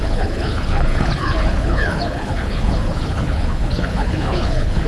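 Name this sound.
footsteps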